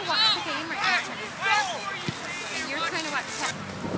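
Sideline spectators' voices: a laugh, then indistinct chatter and calls.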